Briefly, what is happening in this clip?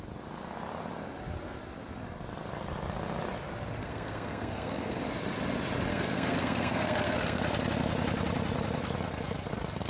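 Harley-Davidson Shovelhead V-twin motorcycle approaching and riding past.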